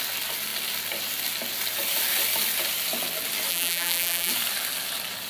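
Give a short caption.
Sliced onions sizzling in hot oil in a nonstick pan while a spatula stirs and scrapes through them.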